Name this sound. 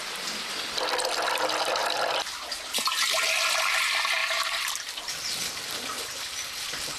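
chicken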